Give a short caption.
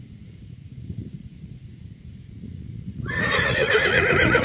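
A horse whinnying close by.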